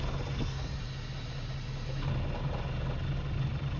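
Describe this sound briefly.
A small fishing boat's engine running steadily, a low even drone with a hiss of water and gear over it.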